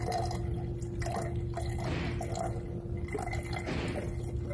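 Coolant poured into a plastic overflow reservoir, trickling and splashing in a run of short dribbles over a faint steady hum.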